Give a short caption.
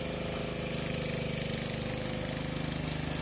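Lister diesel engine of a Power Pony garden tractor running steadily.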